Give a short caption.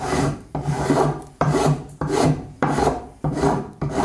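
Rhythmic back-and-forth rubbing strokes of a hand tool or abrasive on wood.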